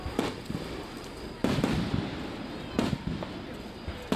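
Aerial firework shells bursting overhead: four loud booms roughly a second and a quarter apart, each echoing back off the surrounding mountains.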